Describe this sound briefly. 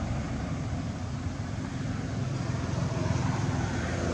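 Motor vehicles passing.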